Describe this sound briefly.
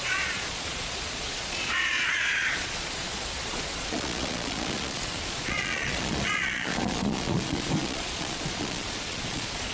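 Steady rain with three low rolls of thunder.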